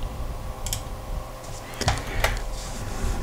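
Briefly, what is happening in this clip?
A handful of faint, sharp clicks from a computer mouse and keyboard.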